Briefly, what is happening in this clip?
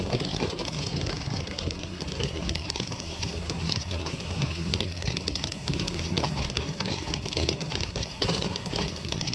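Wind rushing over an action camera's microphone and mountain-bike tyres rolling fast over loose gravel and rock on a downhill dirt track, with a steady low rumble and frequent small rattles and knocks from the bike on the rough surface.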